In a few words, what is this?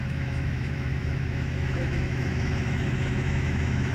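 diesel locomotive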